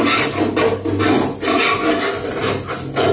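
Spatula scraping around and under the edge of a crisp dosa in a non-stick pan, loosening it from the pan: a run of short scraping strokes.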